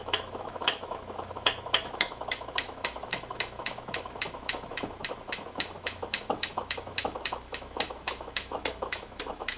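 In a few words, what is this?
clicking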